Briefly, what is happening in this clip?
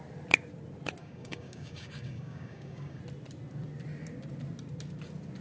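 Fingers tapping and brushing over plastic-wrapped lollipops.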